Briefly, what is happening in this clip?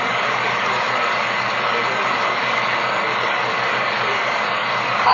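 Cat 938H wheel loader's diesel engine running steadily.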